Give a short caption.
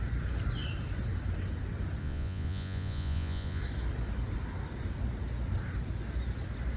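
Birds calling.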